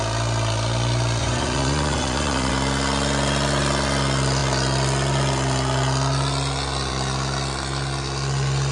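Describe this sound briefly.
Diesel tractor engine running hard and steadily, its pitch wavering slowly as the revs and load shift.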